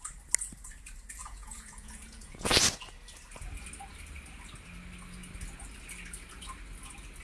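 Handling noise from a gaming headset's cable and plastic inline remote: scattered small clicks, and one louder rustling burst about two and a half seconds in.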